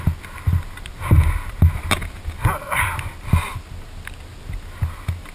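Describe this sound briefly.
Mountain bike descending a wet dirt trail: tyre noise over the ground with frequent irregular knocks and rattles as the bike hits bumps.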